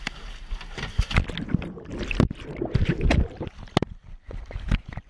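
Water splashing and sloshing around a capsized Mirror dinghy, with a rapid string of sharp knocks and bumps against its wooden hull as it lies on its side in the sea.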